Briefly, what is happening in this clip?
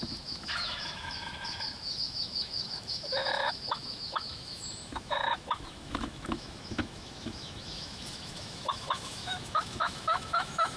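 Wild turkey calls.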